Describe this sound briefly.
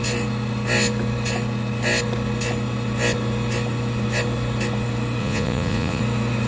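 Surface grinder running with a steady motor hum.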